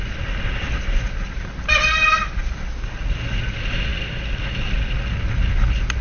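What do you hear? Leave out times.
Mountain bike riding fast down a dirt trail: a steady rumble of wind on the helmet-mounted microphone and tyres on the ground.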